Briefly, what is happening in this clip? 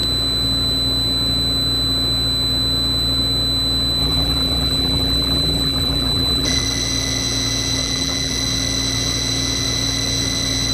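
Sharp EL-5500III pocket computer's buzzer sounding its cassette save signal.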